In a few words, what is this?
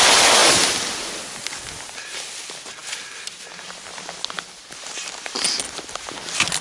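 skiing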